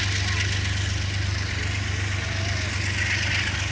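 Metro-North diesel locomotive's engine running with a steady low hum, with a hiss above it.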